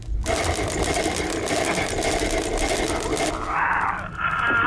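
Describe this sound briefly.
Hand-cranked silent-era film camera clattering rapidly as it films, with wordless gasps and groans from people being attacked.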